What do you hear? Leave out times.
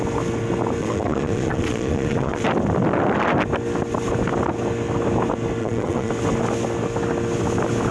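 A boat's motor running at a steady speed.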